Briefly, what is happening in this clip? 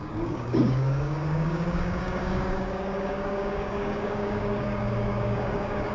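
Electric bike motor whining as the rider pulls away.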